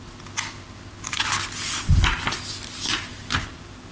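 Glossy magazine pages rustling and crackling faintly as they are turned and smoothed flat by hand, with a soft knock against the table about two seconds in.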